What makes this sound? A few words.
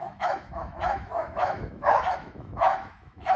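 dog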